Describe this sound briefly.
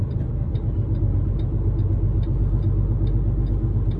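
Semi truck's diesel engine running with a steady low rumble, heard from inside the cab.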